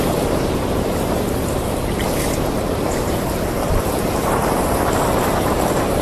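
Steady rushing noise of a bicycle rolling over rain-wet pavement, the tyres swishing on the wet road, with one brief thump about three and a half seconds in.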